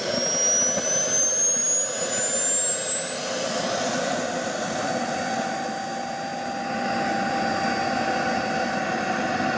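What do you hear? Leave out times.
RC model jet's turbine engine starting up.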